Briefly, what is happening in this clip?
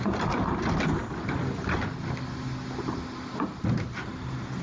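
Diesel rear-loader garbage truck (Crane Carrier LET2 with Leach body) running behind its cart tippers.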